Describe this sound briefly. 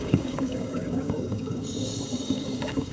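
Underwater audio on a scuba dive.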